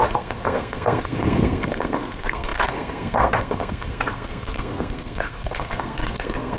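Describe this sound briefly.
Kapton tape being pulled off the roll and pressed down over crinkly foil-covered oven insulation, with scissors snipping the tape and scattered sharp clicks from handling, all fairly quiet and irregular.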